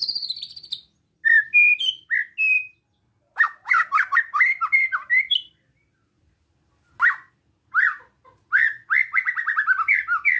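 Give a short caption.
White-rumped shama singing in short bursts of harsh, rasping 'besetan' notes.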